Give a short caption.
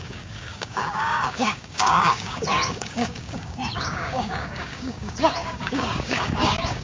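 Domestic geese calling.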